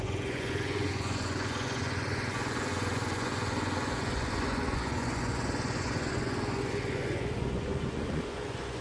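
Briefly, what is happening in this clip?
Small petrol engine of a long-tail boat running steadily at speed, its shaft churning water.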